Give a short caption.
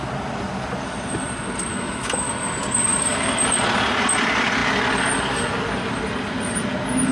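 City street traffic rumble.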